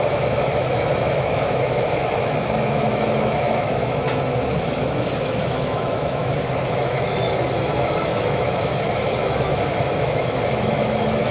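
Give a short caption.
Steady, loud mechanical roar of kitchen equipment, even and unbroken.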